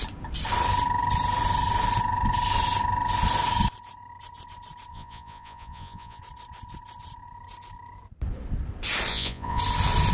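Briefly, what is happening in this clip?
H&L airbrush spraying two-component PU epoxy primer in three long bursts of air hiss with a steady high whine.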